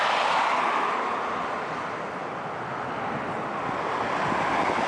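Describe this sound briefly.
Road traffic: vehicles passing one after another.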